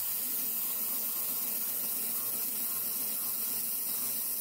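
CNC mill spindle running as an end mill bores a dowel hole in a cast-aluminium crankcase, with a steady hiss from the spray nozzle aimed at the cut.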